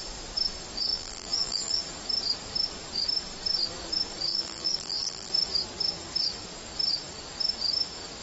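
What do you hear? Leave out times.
Crickets chirping faintly.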